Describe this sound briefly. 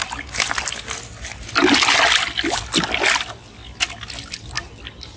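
Live fish splashing in a plastic bucket of water as they are dropped in and thrash about, in three loud bursts with smaller splashes between.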